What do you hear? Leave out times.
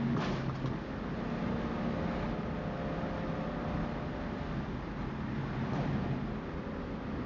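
Straight-piped BMW E92 M3 V8 exhaust, resonators removed, heard from inside the cabin at highway speed.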